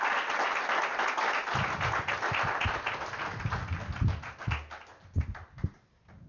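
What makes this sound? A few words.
applause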